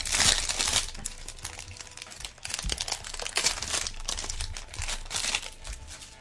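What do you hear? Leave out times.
Clear plastic wrapper crinkling and crumpling as gloved hands peel it off a stack of trading cards.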